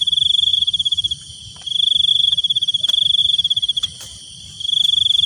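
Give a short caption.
A cricket trilling close by in the grass.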